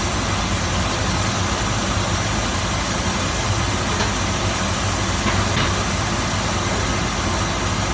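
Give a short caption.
A fan running steadily, an even hiss with no change in pitch.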